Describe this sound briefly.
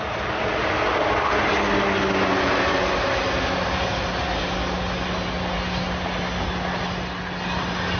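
A Eurostar high-speed train passing at speed.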